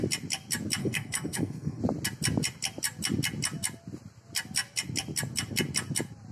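Rapid, even ticking, about six sharp ticks a second, in three runs separated by short pauses.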